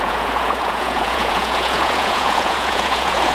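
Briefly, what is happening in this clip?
Spring snowmelt water running across a flooded forest track.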